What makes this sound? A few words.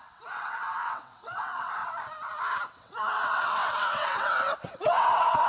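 horse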